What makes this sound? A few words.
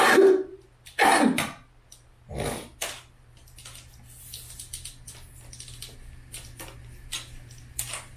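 sneeze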